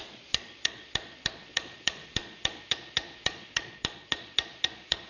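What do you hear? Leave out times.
Hammer striking a 36 mm socket used as a driver to seat a new seal cover on a Kia Sorento's transfer case.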